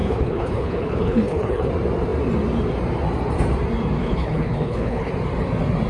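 Steady loud rumble of heavy city vehicle noise, continuous and without breaks, with faint wavering tones in the low rumble.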